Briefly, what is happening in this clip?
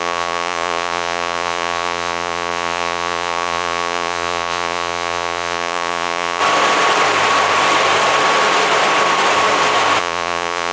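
350 cubic-inch V8 MerCruiser engine of a Trophy 2459 boat running at a steady speed under way, over the rush of churning wake water.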